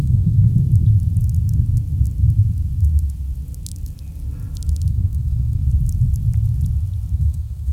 Utena, Lithuania, hangar and vlf
small local aeroport. contact microphones on hangar door holder and electromagnetic antenna in the air
Utenos apskritis, Lietuva, 30 July 2019